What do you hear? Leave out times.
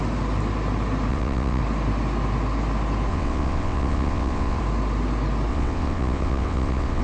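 A crawler-mounted drilling rig's engine running steadily with a deep, even drone, along with a few faint clicks.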